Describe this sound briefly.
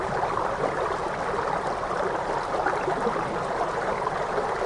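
Fast-flowing river water rushing, a steady even noise with no let-up.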